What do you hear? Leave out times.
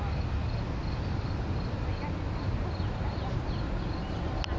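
Outdoor ambience.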